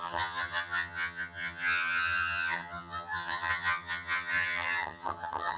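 Loud, high-pitched cackling laughter in rapid bursts, with a longer held shriek about one and a half seconds in.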